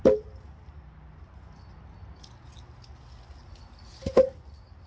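Heavy cut log sections knocking against one another as they are set onto a log pile, each a hollow wooden knock with a short ring: one just after the start, and a quick double knock about four seconds later.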